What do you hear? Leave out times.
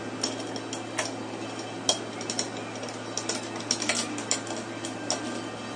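Irregular small metallic clicks and clinks of metal parts and tools being handled while a PCP air compressor's cylinder-and-piston assembly is put back together.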